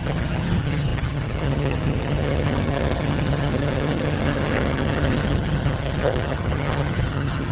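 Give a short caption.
Wind buffeting the microphone over tyres rolling on a gravel track on a moving e-bike, a gusty rumble that rises and falls.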